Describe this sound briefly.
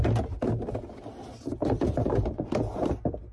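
A molded rubber TractorMat floor liner being handled and worked into place on a tractor cab floor.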